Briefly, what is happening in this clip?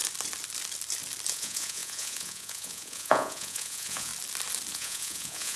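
Rice sizzling and crackling as it is stir-fried in butter in a nonstick frying pan, turned over with a plastic slotted spoon.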